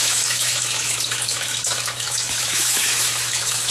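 Water trickling and dripping as fish are tipped from a plastic bag into a tub of water, over a steady low hum.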